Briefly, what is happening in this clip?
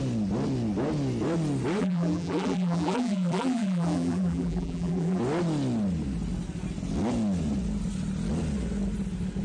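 Kawasaki Ninja ZX-10R's inline-four engine idling through an aftermarket slip-on exhaust and revved in quick throttle blips.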